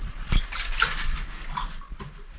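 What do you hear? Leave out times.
Water splashing and sloshing in a metal tray as something is washed by hand, in irregular short bursts with light scraping against the metal.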